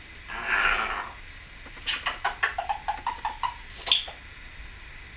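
Timneh African grey parrot making a string of mouth noises: a short hissing burst about a second in, then a quick run of about a dozen clicks, roughly six a second, with a tone that climbs from one click to the next. A sharp squeak follows just after four seconds, then a fainter run of ticks near the end.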